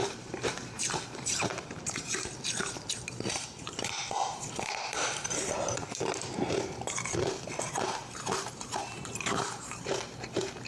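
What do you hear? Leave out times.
A slab of carbonated ice crackling and popping as it is handled right by a clip-on microphone.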